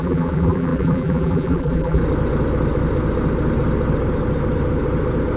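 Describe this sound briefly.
Steady running noise of a Mercedes-Benz Conecto G articulated bus heard from inside its cabin.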